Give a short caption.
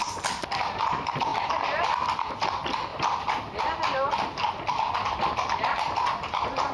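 Hooves of a horse pulling a carriage clip-clopping on a cobblestone street in a steady walking rhythm.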